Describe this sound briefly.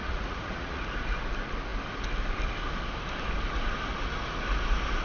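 Surf breaking and washing over rocks along the shore, an even rushing noise, with wind buffeting the microphone as a heavy, uneven low rumble.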